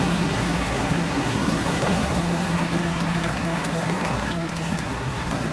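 Steady rain noise with fine pattering ticks, over a constant low hum.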